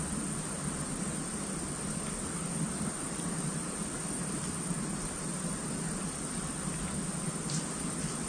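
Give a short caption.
Night insect chorus: a steady, unbroken high-pitched trill over faint background hiss.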